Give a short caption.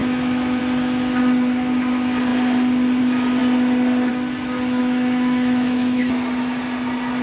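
Woodmaster CNC profile-cutting machine's router spindle running with a steady high whine as the bit cuts clamped wooden pieces, under a loud hiss from a compressed-air blow gun clearing sawdust.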